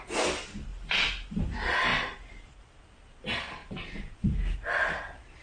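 A woman breathing hard from exertion: about five short, forceful breaths, a second or so apart.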